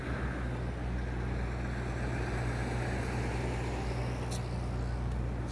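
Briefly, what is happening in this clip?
City traffic noise: a steady low rumble of large vehicle engines.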